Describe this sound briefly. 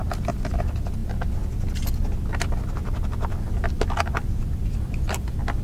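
Small screwdriver undoing the case screws on the plastic back of a Handifax 1000 pocket fax/organiser: faint scratchy scrapes and irregular clicks of the bit in the screw heads and fingers handling the case.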